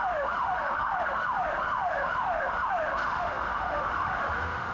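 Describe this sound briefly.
Two UK police sirens, a Whelen Alpha and a Redtronic, sounding together on a police van and an unmarked police car. A fast-pulsing priority tone runs throughout.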